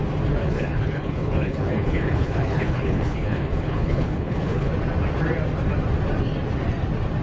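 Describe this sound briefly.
Walt Disney World monorail running, heard from inside the car: a steady low rumble and hum, with faint voices over it.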